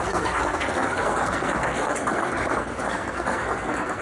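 A room full of people applauding. The dense clapping starts suddenly and slowly dies down near the end.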